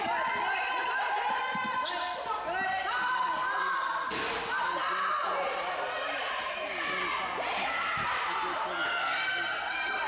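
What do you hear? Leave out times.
Basketball game in a gym: the ball bouncing on the hardwood, with a few sharp knocks, under a steady run of voices from players, benches and spectators.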